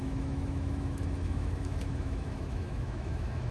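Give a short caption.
Cabin sound of a 1992 Cadillac Brougham under way: the V8 engine and road noise make a steady low rumble.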